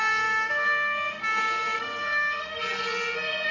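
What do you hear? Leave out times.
German two-tone emergency sirens (Martinshorn) on fire and rescue vehicles, stepping back and forth between a high and a low note.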